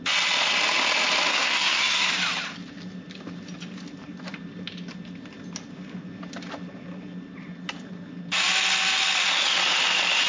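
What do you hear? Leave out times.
Saker 18-volt cordless mini chainsaw cutting through apple branches in two bursts.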